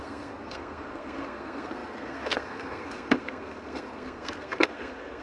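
Steady outdoor background hiss, with a few sharp clicks and knocks in the second half as hands work at a car door's plastic interior trim panel.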